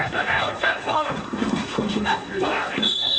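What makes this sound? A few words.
whistle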